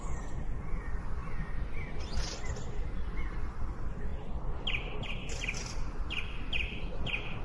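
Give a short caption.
Wild birds chirping and calling.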